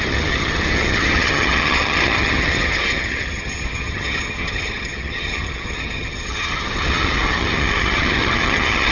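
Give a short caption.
Ocean surf breaking and washing around the legs, swelling and fading as each wave comes through, with wind rumbling on the microphone. A few sharp knocks stand out.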